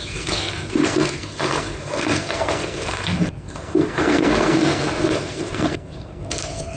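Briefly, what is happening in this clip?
Molded blocks of reformed gym chalk crushed and crumbled in bare hands: dry, dusty crunching and crackling that comes in irregular handfuls, with a few brief pauses between squeezes.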